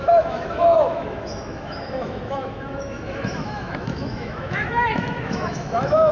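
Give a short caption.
A basketball bouncing on a gym floor during play, with scattered shouts and voices from the court and stands, echoing in a large gymnasium.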